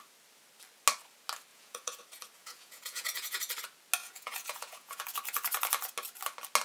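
Small metal palette knife clicking and scraping while loading white acrylic paint: a few scattered clicks, one sharp click just under a second in, then a quick run of scraping and tapping that stops abruptly near the end.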